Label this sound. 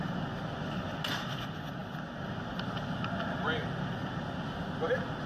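practice field ambience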